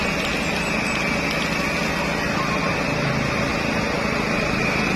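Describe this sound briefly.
A Mitsubishi Colt L300 pickup's engine running hard and steady as it labours through deep mud, wheels turning in the muck while people push, with voices mixed in.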